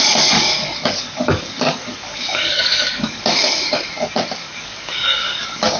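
Scattered small clicks and taps as fingers handle and fit the brass parts of a handmade model steam engine, the loudest pair near the end, with soft breathing noise between them.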